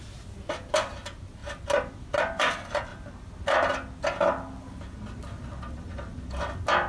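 Metal fork clinking and scraping against a greasy metal oven tray as it prods at baked-on residue: a string of sharp, briefly ringing clinks, irregularly spaced.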